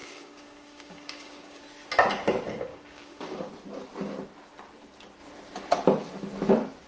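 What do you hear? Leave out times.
Gloved hands handling a welding electrode holder with its rod and a plug and cable on a wooden bench: rustling, with a few sharp clacks and knocks as the pieces are set down on the wood.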